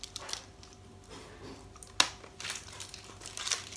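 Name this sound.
wrapping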